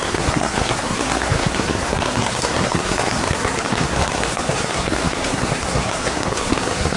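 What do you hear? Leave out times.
Steady rain pattering on a tent, with many separate drop hits.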